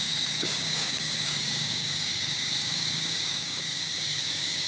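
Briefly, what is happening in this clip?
Steady, high-pitched insect chorus that keeps going without a break, with a few faint clicks scattered through it.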